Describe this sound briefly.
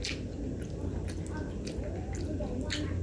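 A person chewing food close to the microphone while eating rice and crab by hand.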